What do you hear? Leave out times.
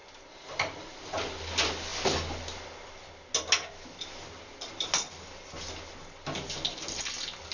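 Metal clinks, scrapes and clicks of a wrench and brass pipe fittings as an old brass ball valve is unscrewed from a well pressure tank's plumbing, with water trickling from the opened pipe.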